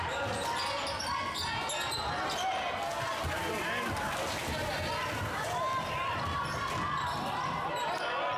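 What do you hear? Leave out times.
Basketball dribbled and bouncing on a hardwood gym floor during live play, with voices of players and spectators echoing in the hall.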